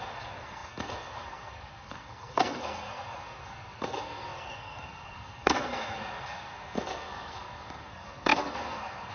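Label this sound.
tennis racket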